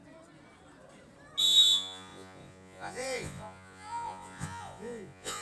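Volleyball referee's whistle, one short steady blast about one and a half seconds in, signalling the serve. Then come players' short shouted calls, and near the end a sharp slap of the ball being struck.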